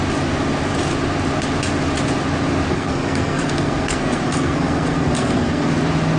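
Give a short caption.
Scissors snipping through a sheet of press-and-seal plastic wrap, heard as scattered faint clicks and snips over a steady low room hum from a fan or air conditioning.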